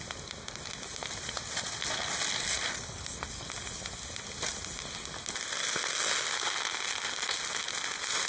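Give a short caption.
Wood campfire crackling, with many small sharp pops.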